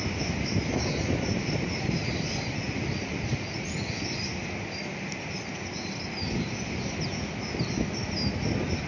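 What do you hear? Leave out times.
Outdoor city ambience.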